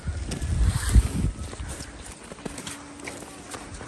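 Footsteps on a slushy, snow-covered road, with several low thuds in the first second and a half, then quieter.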